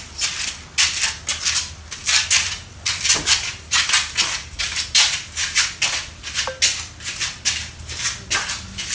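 Genie garage door in motion, its rollers and hinges creaking and scraping in quick, irregular bursts over a low steady hum.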